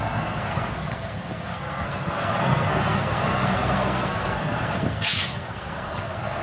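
Large coach's diesel engine idling steadily, with a short, loud hiss of released compressed air from its air brakes about four and a half seconds in.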